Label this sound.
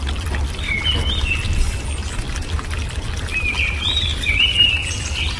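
birds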